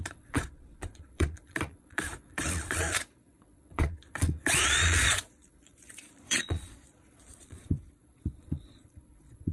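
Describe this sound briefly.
An electric screwdriver unscrews the screws of a rotary hammer's battery compartment in several short runs, each spinning up with a rising whine. Sharp clicks and small knocks come in between as the screws and plastic parts are handled.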